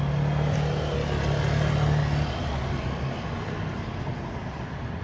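Steady low hum of a motor vehicle's engine, loudest for the first two or three seconds and then fading away, with a single short click near the end.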